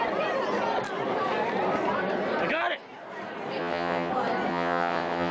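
Lunchroom crowd chatter: many students' voices talking over one another in a large room, dipping briefly about halfway through.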